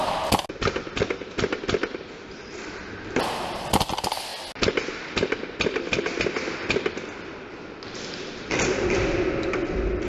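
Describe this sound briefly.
Airsoft gunfire: scattered sharp clacks and taps from airsoft rifles firing and BBs striking plastic barricades, some in quick strings.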